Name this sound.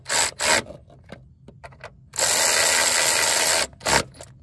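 power tool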